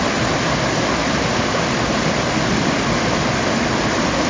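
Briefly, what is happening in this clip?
Stream water rushing steadily over rocks and small rapids.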